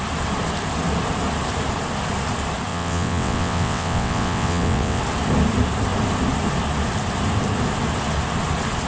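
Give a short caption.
Steady rain.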